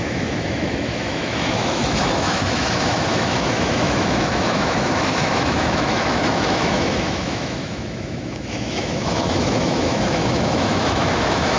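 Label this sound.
ocean waves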